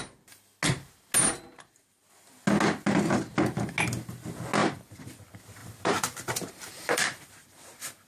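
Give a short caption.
Ball bearing being knocked down into a steel lathe headstock housing.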